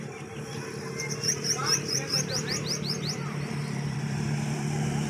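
A vehicle engine running steadily, growing gradually louder, with a quick run of high rising bird chirps in the middle.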